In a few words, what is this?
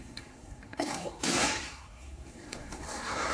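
water bottle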